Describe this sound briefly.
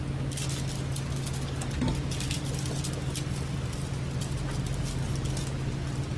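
Light clicks and clinks of small metal jewellery parts: pliers working a jump ring with charms, and beads knocking together as a bracelet is handled.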